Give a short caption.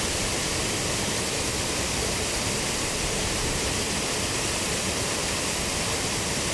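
Artificial waterfalls and fountain jets pouring over a rock garden: a loud, steady rush of falling water.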